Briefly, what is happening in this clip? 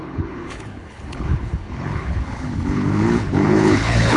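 Dirt bike engines revving as the bikes climb and pass on a dirt trail.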